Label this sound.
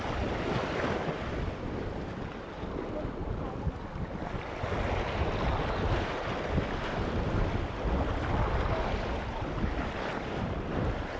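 waves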